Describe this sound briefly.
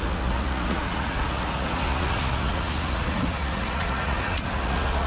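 Roadside traffic noise: a steady low rumble of passing vehicles, quieter for a stretch early on and loud again after an abrupt cut, with a few short sharp knocks in the later part.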